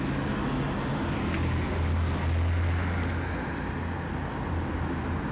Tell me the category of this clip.
Sound effects > Other mechanisms, engines, machines